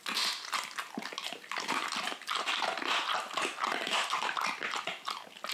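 Dogs crunching and chewing hard, crunchy Crumps dental sticks: a steady run of irregular crisp cracks as the sticks break between their teeth.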